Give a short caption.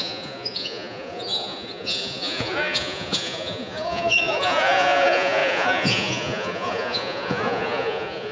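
Basketball bouncing on a hardwood gym court, with sharp knocks throughout, under shouting voices of players and spectators echoing in the gym. Several louder calls stand out.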